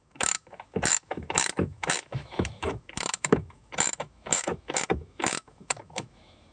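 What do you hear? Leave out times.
Socket ratchet clicking as screws are turned in.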